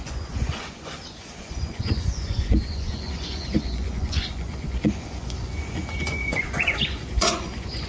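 Hand-drill friction fire: a wooden spindle spun between the palms against a wooden fireboard, giving faint rubbing and a few sharp knocks about a second apart. Small birds chirp in the background.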